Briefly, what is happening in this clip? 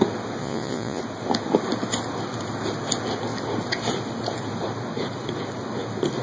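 A Caucasian Ovcharka puppy gnawing a pizzle (bully stick): irregular clicks and scrapes of teeth on the chew.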